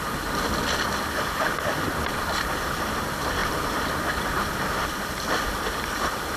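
Water washing and splashing against a windsurf board, with a few sharp knocks, the loudest about two seconds in.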